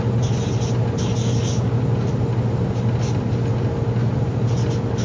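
Felt-tip marker scratching across paper in a series of short strokes as numbers are written by hand, over a steady low hum.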